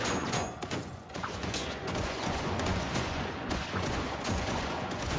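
Pistols firing in a rapid, continuous exchange of shots.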